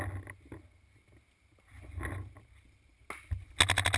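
A paintball marker fires a rapid string of about ten shots, about twelve a second, near the end. Before that there are scattered knocks and rustling from handling the gun against an inflatable bunker.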